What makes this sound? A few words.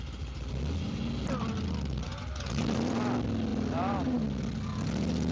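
jeep engine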